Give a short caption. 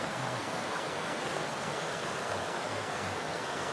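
A shallow stream rushing over rocks and stones in a steady, even rush.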